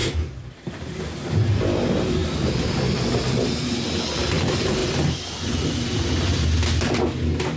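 Lego combat robots battling: electric drive and weapon motors whirring, with sharp plastic clattering hits as the spinning disc and flailing arm weapons strike, once at the start, once about halfway through and a quick flurry near the end.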